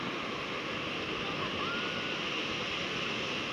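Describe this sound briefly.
Small sea waves washing in over a sandy beach: a steady rush of surf.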